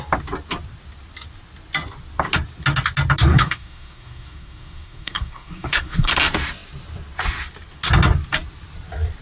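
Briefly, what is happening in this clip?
Scattered clicks and knocks of a propane gas hob being lit, with short rushing bursts as the burner catches.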